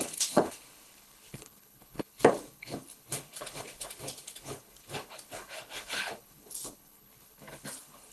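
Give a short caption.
Kitchen knife cutting raw meat on a wooden cutting board: a few sharp knocks as the blade meets the board, with softer rubbing and scraping of the blade through the meat between them.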